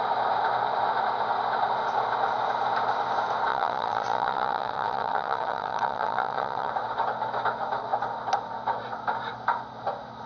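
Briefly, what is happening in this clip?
Simulated diesel locomotive engine sound from an ESU Select sound decoder, played through a small 23 mm speaker in an HO-scale model locomotive. It runs steadily.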